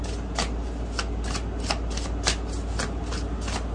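A tarot deck being shuffled by hand: a faint, irregular run of light card clicks, about four or five a second.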